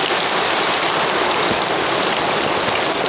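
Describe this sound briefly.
Sliced green banana deep-frying in hot oil in a metal wok, the oil bubbling hard around the freshly added slices. It is a steady, dense sizzle with many small crackles.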